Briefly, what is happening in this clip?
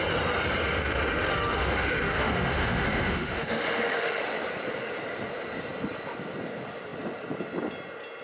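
MBTA commuter train passing at speed through snow.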